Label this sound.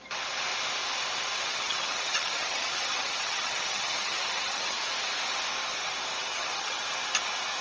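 chart recorder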